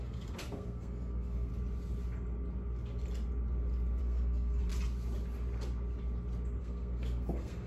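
Classroom room tone: a steady low hum with scattered faint rustles and clicks.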